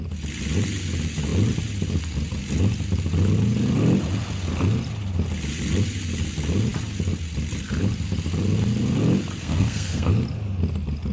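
Car engine running steadily, its pitch rising and falling now and then.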